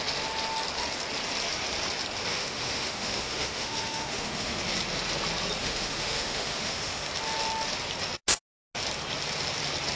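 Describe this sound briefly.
Heavy rain falling in a steady hiss.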